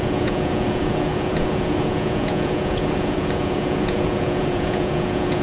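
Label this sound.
computer mouse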